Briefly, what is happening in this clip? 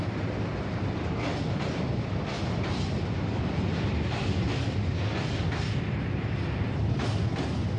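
MÁV class 478 diesel locomotive hauling a freight train past the platform, with its engine running as it approaches.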